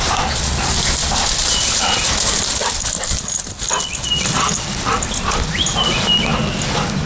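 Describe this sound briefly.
Small birds chirping again and again.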